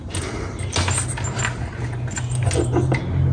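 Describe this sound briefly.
Light scattered clicks and rattles of hands handling wires and a metal Deutsch HD 14-pin connector while a crimped pin is fed into the back of the connector.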